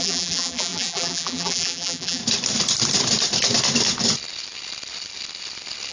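Plastic airsoft BB pellets clicking and clattering inside a 3D-printed mechanical dot matrix display as its stepper motor lifts and places them, in rapid, irregular clicks. About four seconds in the clicking stops, leaving a quieter steady hum with a faint high whine.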